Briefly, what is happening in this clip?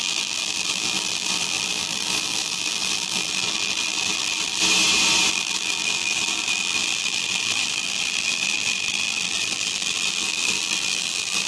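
Vertical band saw running and cutting through a neem log: a steady high whine over loud, even hissing, easing slightly a couple of times as the log is pushed through.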